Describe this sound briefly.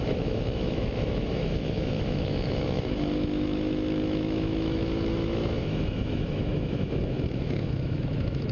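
Dirt bike engine running as it is ridden, the revs rising and falling.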